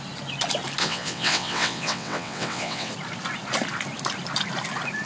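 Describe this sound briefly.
A small flock of white domestic ducks quacking.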